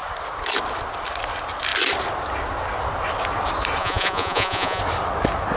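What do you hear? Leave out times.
Three brief rustling scrapes as a boot is fitted and fastened onto a dog's paw.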